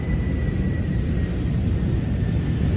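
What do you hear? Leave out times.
Boeing 747-400's four General Electric CF6 turbofans at takeoff power on the runway.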